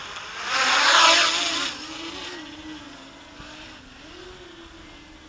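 XK X252 quadcopter's brushless motors and propellers buzzing as it takes off, with a loud rush about half a second in. After that comes a fainter, steady buzz that wavers in pitch.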